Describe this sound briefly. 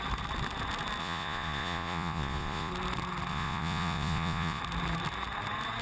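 TM 125 cc two-stroke KZ2 shifter-kart engine at racing revs, its pitch climbing and dropping again and again as the kart laps.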